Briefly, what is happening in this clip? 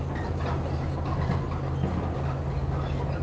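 Heavy diesel engines of an excavator and a dump truck running steadily, with rocks clattering and tumbling as the raised dump-truck bed tips its load.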